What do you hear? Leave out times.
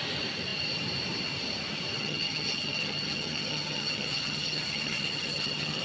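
Military jet engines running on the ground: a steady rushing noise with two high, steady whining tones.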